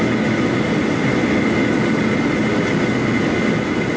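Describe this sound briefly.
Cabin noise of a Boeing 737-800 on approach, heard from a window seat over the wing: its CFM56-7B turbofan engines and the rushing airflow make a steady rushing hum with a few held whining tones.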